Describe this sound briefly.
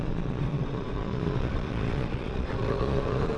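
Triumph Street Triple 765 RS's 765cc inline-three engine under way, over a steady rush of noise.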